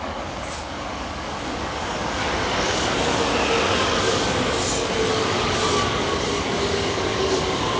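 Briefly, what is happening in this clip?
JR West local electric train coming into the station and slowing down, its wheels rumbling on the rails.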